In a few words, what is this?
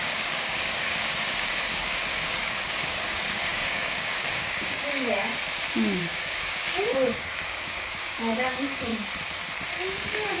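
frying food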